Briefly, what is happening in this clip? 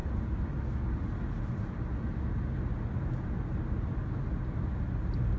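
Steady road and engine noise of a car travelling at highway speed, heard from inside the cabin: a constant low rumble with no sudden events.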